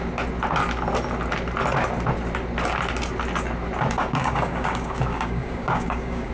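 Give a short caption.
A puppy working a plastic dog puzzle feeder with its nose and paws.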